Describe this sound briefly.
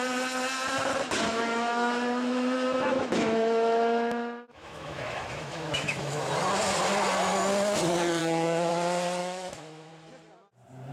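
Rally cars at full throttle one after another, engines revving up and down hard through the gears, with sudden cuts from one car to the next. An older BMW 3 Series rally car is heard first and a Peugeot 206 rally car last.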